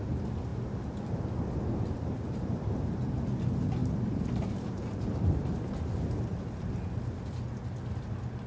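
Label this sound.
rain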